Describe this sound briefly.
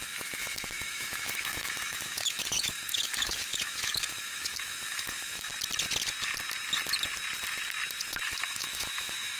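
Scattered small clicks, taps and rattles of hands handling an e-bike controller's wiring, casing and tools on a wooden floor, over a steady hiss.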